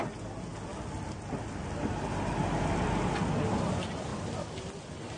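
Fish frying on an oily flat-top griddle: a steady sizzle that swells in the middle, with a few clicks of handling.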